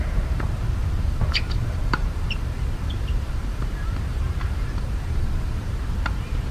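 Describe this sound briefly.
Tennis ball being struck by rackets and bouncing on a hard court.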